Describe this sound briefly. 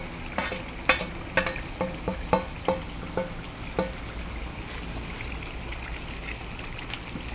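Dried red chillies and curry leaves frying in hot oil in a pan as a tempering: a steady sizzle.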